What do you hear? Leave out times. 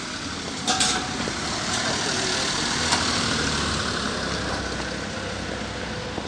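A vehicle passing close by.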